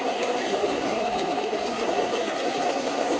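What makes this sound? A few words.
RC truck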